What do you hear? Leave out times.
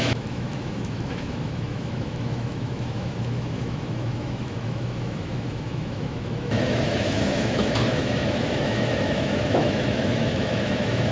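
A cleaver chops onions on a plastic cutting board, several quick sharp knocks.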